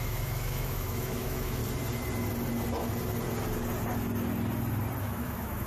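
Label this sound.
car engine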